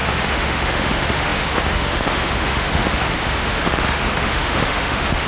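Steady hiss of an old film soundtrack, with a couple of faint clicks in the second half.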